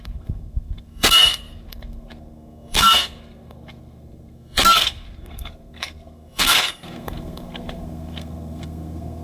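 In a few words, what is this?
rifle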